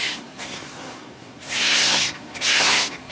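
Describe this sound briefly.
A hand rubbing and pressing down a terry towel to blot a sheet of damp printing paper beneath it.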